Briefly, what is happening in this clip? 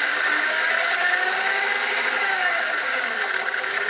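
Sur Ron Light Bee electric dirt bike running with its rear wheel spinning free. The drivetrain whines and rises and falls in pitch as the speed changes, over a repetitive clanking from the jackshaft, the sign of a worn jackshaft bearing. The clanking is said to get faster as the motor speeds up.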